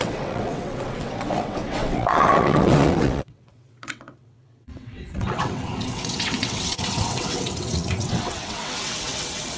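Bowling-alley din with a bowling ball rolling down the lane and crashing into the pins about two seconds in, the loudest sound here. After a brief near silence, a shower valve lever is turned and the shower head sprays water with a steady hiss.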